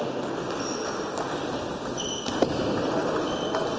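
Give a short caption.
Table tennis balls clicking off bats and tables in a large, echoing sports hall over a steady background din, with a few short high squeaks.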